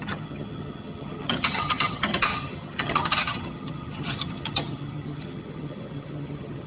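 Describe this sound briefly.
Vending machine coin-return lever pressed again and again, each press clicking and letting 50p coins drop and clink into the return tray, over a steady hum.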